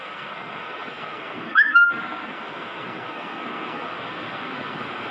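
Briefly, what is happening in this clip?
Steady background hiss with a faint constant whine.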